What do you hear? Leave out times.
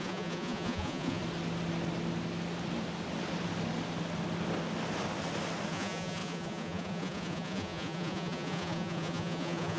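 Twin outboard motors on a center-console boat running steadily at speed through choppy water, over a constant wash of surf and wind noise.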